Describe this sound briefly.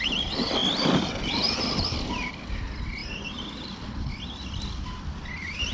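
Arrma Kraton 4S V2 RC truck's brushless electric motor whining in repeated rising sweeps as the throttle is pushed again and again.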